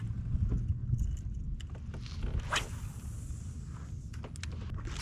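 A fishing reel being cranked, giving scattered clicks and ticks over a low rumble.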